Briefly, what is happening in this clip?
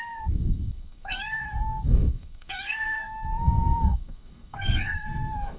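Tabby cat meowing over and over.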